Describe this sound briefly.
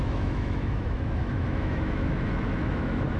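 Bajaj Pulsar 200NS motorcycle's single-cylinder engine running steadily at cruising speed, with wind noise from riding.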